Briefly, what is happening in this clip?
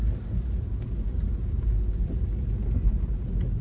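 Car driving on wet roads in the rain.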